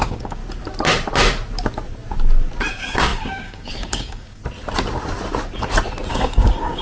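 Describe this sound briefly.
Unboxing noise from a toy dinosaur figure's packaging: cardboard and plastic rustling while a box cutter cuts through the plastic ties.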